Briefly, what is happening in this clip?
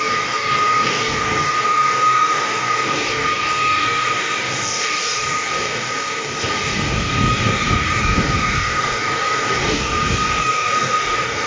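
Carpet extractor's vacuum motor running with a steady high whine while its upholstery hand tool is drawn over a cloth car seat, with low rushing swells from the suction.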